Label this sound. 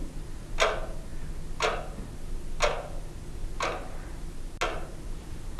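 clock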